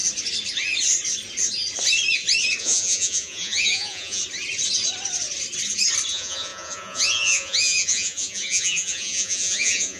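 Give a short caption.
Small birds chirping, many short high calls overlapping one another.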